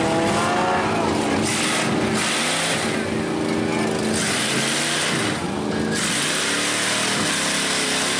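Big-block Chevy engine of a mega mud truck revving up and down several times as the truck drives through a mud pit. From about four and a half seconds in, a steady rush of tyre and mud noise rides over the engine.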